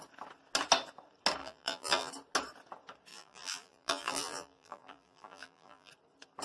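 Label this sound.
pan stirring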